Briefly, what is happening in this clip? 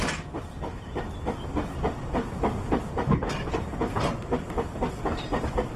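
Narrow-gauge steam locomotive No 7 Tom Rolt pulling away up a gradient.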